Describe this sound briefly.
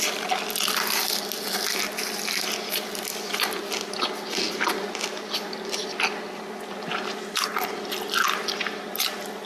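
Close-miked chewing of crunchy spicy pork cartilage (odolppyeo).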